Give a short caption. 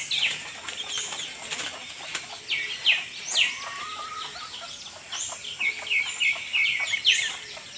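Birds perched in the trees chirping: many quick, high, falling chirps one after another, with a few faint low notes underneath.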